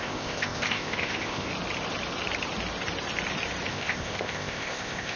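Heavy rain on a car, heard from inside it: a steady rush of rain with many small drop ticks scattered through it.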